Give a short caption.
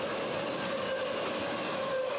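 Double-stack intermodal freight train cars rolling past at close range: a loud, steady rumble and clatter of wheels on rail, with a steady tone that wavers slightly running through it.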